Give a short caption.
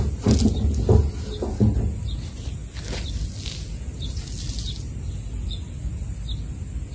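Wet chenille microfiber wash mitt scrubbing over a soapy car fender.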